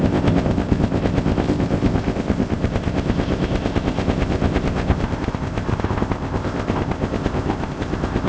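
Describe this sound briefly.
Rapid, sustained automatic gunfire that starts suddenly.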